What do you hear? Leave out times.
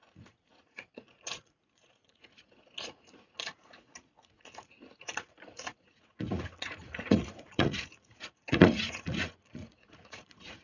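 Close-miked eating sounds: chewing and mouth clicks, with fingers scraping and gathering leftover rice across a plate. Short scattered clicks and smacks run throughout.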